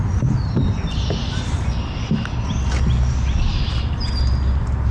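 Birds chirping now and then over a steady low rumble of outdoor background, with a few sharp knocks and clicks, the loudest about half a second and two seconds in.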